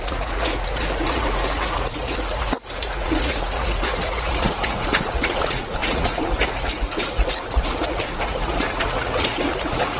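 Water sloshing and trickling in an open hole in lake ice, with many small clicks and crackles of ice throughout.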